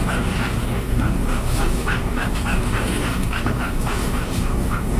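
Pet dog panting quickly and evenly, several breaths a second.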